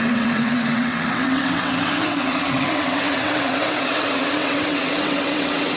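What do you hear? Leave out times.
Super stock diesel 4WD pulling truck making a pull.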